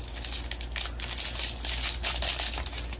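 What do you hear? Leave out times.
A thin clear plastic bag crinkling and crackling as hands open it and slide out a stack of trading cards.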